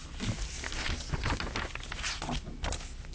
This is a mix of 3 different people turning book pages, like say in a library.
multiple, page, pages, turning